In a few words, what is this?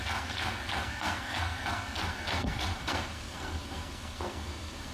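knife chopping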